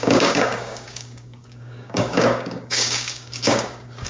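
Clear plastic bags of plastic miniatures crinkling and rustling as they are handled, in several short bursts, with a sharp click a little before the end. A low steady hum runs underneath.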